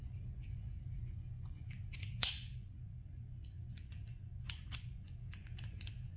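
Small metal clicks and scrapes of a Zastava M88A Tokarev's slide parts being handled as the recoil spring and guide rod are worked free, with one sharper click about two seconds in and a few more near the end.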